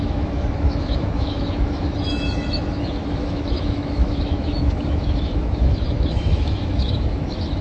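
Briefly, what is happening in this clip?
Gulls calling from their nesting building: many short, high calls repeat over a steady low hum and rumble.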